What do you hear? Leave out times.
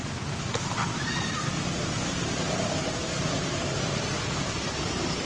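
Steady rushing outdoor background noise, with a few faint brief chirps and clicks over it.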